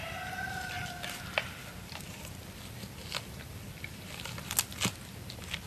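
Doberman crunching and gnawing a raw deer spine, with sharp cracks of bone at irregular intervals; the loudest crack comes about four and a half seconds in.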